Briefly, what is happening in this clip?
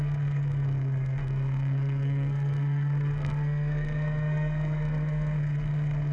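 A vehicle's engine running at speed around a race track.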